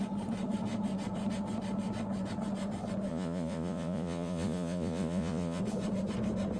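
Sandpaper, 100 grit, rubbed by hand over the metal bell housing of a 1982 Royal Model 880 upright vacuum in quick, even back-and-forth strokes, sanding out deep scratches. A steady low hum runs underneath.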